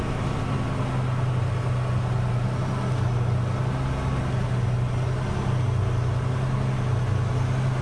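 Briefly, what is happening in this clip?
Diesel truck engine running steadily, heard from inside the cab while driving slowly, as a constant low drone.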